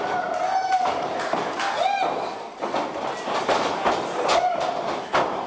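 Wrestling ring action: several sharp thuds and slaps of bodies hitting the mat and each other, over short shouts and yells.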